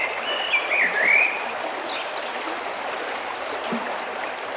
Klosterberg, Bad Berka, Deutschland - Beneath the Ilm Bridge #3
*Recording technique: ORTF.
*SOUND: Goose call, bird calls in separate channels, human activity, occasional vehicles.
The Ilm is a 128.7 kilometers (80.0 mi) long river in Thuringia, Germany. It is a left tributary of the Saale, into which it flows in Großheringen near Bad Kösen.
Towns along the Ilm are Ilmenau, Stadtilm, Kranichfeld, Bad Berka, Weimar, Apolda and Bad Sulza.
In the valley of Ilm river runs the federal motorway 87 from Ilmenau to Leipzig and two railways: the Thuringian Railway between Großheringen and Weimar and the Weimar–Kranichfeld railway. Part of the Nuremberg–Erfurt high-speed railway also runs through the upper part of the valley near Ilmenau.
*Recording and monitoring gear: Zoom F4 Field Recorder, RODE M5 MP, Beyerdynamic DT 770 PRO/ DT 1990 PRO.
Thüringen, Deutschland, 12 May 2020